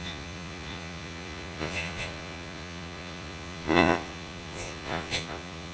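Red glazed ceramic lid of a SOTO smoker pot set down onto its base with a clunk about three and a half seconds in, followed by several light clinks as it is settled in place. A couple of faint clicks come about one and a half seconds in, as the bacon goes onto the wire rack.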